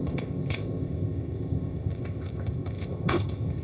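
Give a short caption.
A puppy gnawing a hard bully stick: irregular small clicks and crunches of teeth on the chew, over a steady low hum.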